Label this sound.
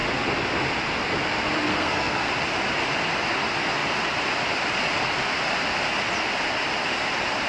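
surf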